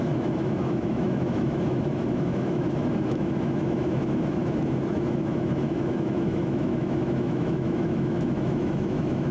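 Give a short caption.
Steady cabin noise inside a Boeing 737-800 in flight: an even, low roar of its CFM56 jet engines and the airflow past the fuselage.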